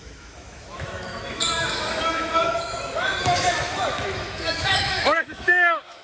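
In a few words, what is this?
basketball bounce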